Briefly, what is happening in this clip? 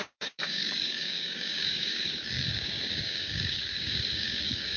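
Steady high-pitched chirring background.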